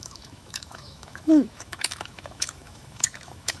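Children chewing gummy candy with the mouth close to the microphone: quiet, scattered wet clicks and smacks.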